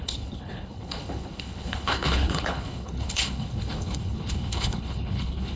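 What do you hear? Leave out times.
Irregular light clicks and taps of small plastic and metal parts being handled while an LED display is fitted to an electric bicycle, over a low steady hum.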